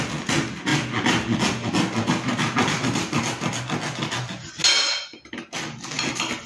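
Knife sawing through the hard, crunchy crust of a freshly baked Italian-style loaf in quick repeated back-and-forth strokes, rasping and crackling, with one sharper, louder knock about four and a half seconds in.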